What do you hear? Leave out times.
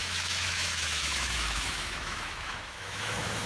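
Suzuki Jimny 4x4 on the move.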